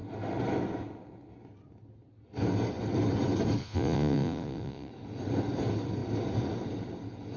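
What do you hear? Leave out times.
Homemade copper-coil alcohol stove burning with a loud, jet-like rushing noise.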